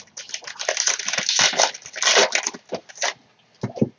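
Foil wrapper of a football card pack being torn open and crinkled: a dense run of crackling lasting about three seconds, then a short knock near the end.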